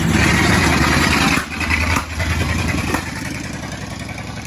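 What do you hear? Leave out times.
1946 Ford logging truck's engine pulling away.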